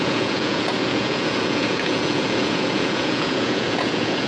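A warm car engine running under the open hood together with its radiator cooling fan, a steady rushing noise, with a few light clicks about a half, one and a half and three and a half seconds in.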